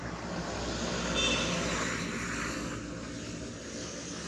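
Engine rumble of a passing motor vehicle, swelling to its loudest about one and a half seconds in and then easing off, with a brief high chirp near the peak.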